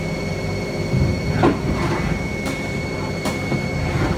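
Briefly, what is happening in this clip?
2004 Haas SL-10T CNC lathe running a program.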